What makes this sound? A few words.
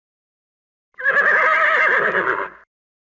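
horse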